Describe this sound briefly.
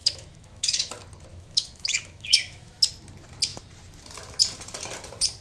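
Budgerigars chirping.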